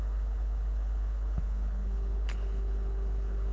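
Steady low electrical mains hum with a few fainter steady tones above it, and a couple of small clicks partway through.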